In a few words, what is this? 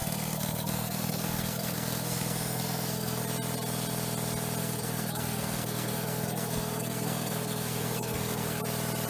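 sawmill engine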